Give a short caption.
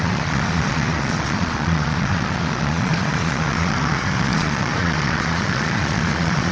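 Steady outdoor background noise, a low hum with an even hiss over it.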